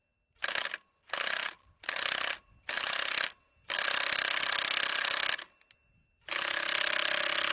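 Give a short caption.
Cordless drill run on the manual input of a barn-curtain winch motor.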